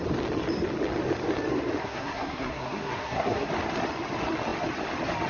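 Passenger train running steadily along the track, heard from an open carriage window: an even rumble with rushing air.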